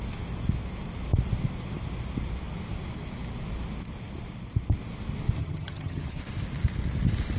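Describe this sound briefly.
Steady hiss of chicken and vegetables sizzling on a barbecue grill, broken by a few sharp clicks and pops.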